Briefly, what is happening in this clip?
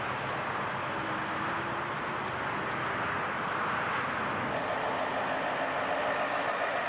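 Diesel engines of heavy articulated lorries running steadily as the trucks pull away and pass close by.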